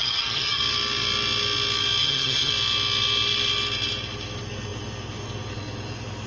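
Hermetic compressor of a True T-23F reach-in freezer just after start-up: a loud high-pitched noise over its running hum stops about three and a half seconds in, leaving a steady hum. The loud start-up noise is the freezer's complaint, which the technician leans toward putting down to the compressor starting to go out.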